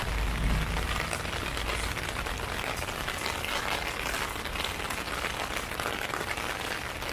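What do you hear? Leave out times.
Steady rain falling on a clear plastic umbrella held overhead: a dense, even spatter of individual drop hits.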